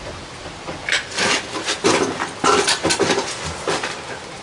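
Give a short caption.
A caulking gun being worked to dab caulk over the nail heads of a window's nailing flange.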